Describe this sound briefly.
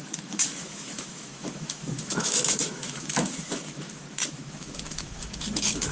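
Hands working overhead on a PVC condensate drain line and foam-insulated refrigerant line: scattered light clicks, taps and rustling, with a few soft breaths.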